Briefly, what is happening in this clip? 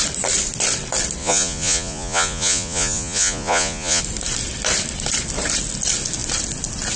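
Garlic cloves and fenugreek seeds frying in oil with a light sizzle while a spoon stirs them, scraping and tapping against the pan in quick, irregular strokes. Faint overall.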